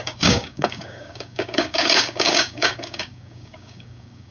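Plastic clicks and rattles from handling an Air Warriors Snipe foam-dart blaster: one sharp click about half a second in, then a run of quicker clicks around two to three seconds in.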